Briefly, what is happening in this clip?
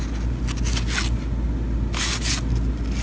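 1990 Fleer basketball cards being slid and flipped one over another: a string of short, irregular papery swishes over a steady low hum.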